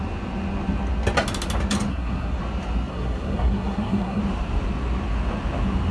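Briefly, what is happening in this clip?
Okayama Electric Tramway streetcar running along street track, heard from inside the cab.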